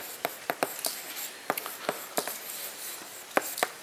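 Chalk writing on a blackboard, faint: a run of short, sharp, irregular taps and brief scratches as words are chalked up.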